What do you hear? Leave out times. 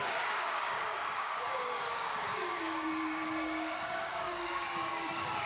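Gym game sound at a basketball game: a ball dribbling and voices of spectators and players echoing in the hall.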